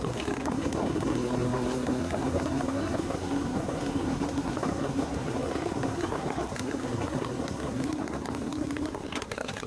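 Motorcycle engine recorded from an onboard camera: a steady hum holding one pitch over wind and road noise. The hum comes in about half a second in and cuts off abruptly near the end.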